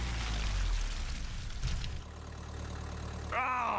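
A motor vehicle's engine running with a steady low rumble, which drops in level a little past halfway. A short vocal cry comes near the end.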